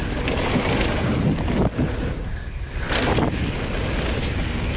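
Wind buffeting the microphone over the steady rumble of a 2017 Giant Trance 2 mountain bike rolling along a dirt trail, with a couple of sharp knocks from the bike over rough ground.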